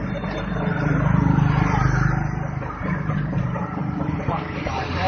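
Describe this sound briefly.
A man talking over a steady low hum.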